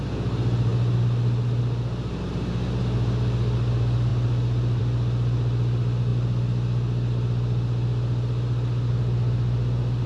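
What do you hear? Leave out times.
Twin Beech 18's two radial engines and propellers droning steadily, heard inside the cockpit on approach.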